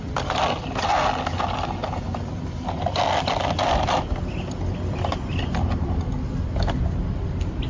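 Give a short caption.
Small hand screwdriver turning a screw into the plastic underside of a toy jeep: scattered light clicks of the tool and plastic.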